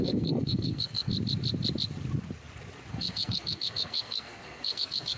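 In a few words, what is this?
animal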